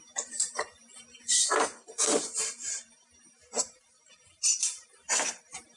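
Metal clamps clicking and clacking and wood knocking on a plywood workbench as a locking face clamp is squeezed onto a scrap-wood jig and a second clamp is fitted to hold the board to the bench. Irregular short clicks and knocks, the loudest two about one and a half seconds in.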